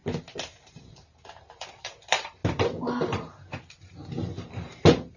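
Plastic housing of an RCA AM/FM clock radio being pulled apart by hand: scattered clicks and knocks as the case halves separate, with a sharp snap about four and a half seconds in.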